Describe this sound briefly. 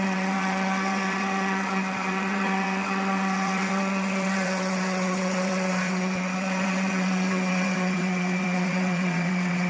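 Cordless orbital sander running steadily as it sands down a cured epoxy repair on a fibreglass boat hull.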